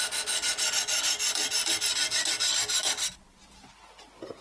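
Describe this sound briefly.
Sharpening stone on a guided-rod sharpener drawn rapidly back and forth across a steel cleaver's edge.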